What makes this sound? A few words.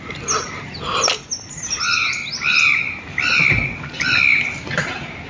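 bird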